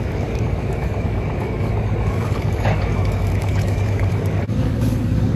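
A motor running steadily with a low hum, with faint water splashing over it.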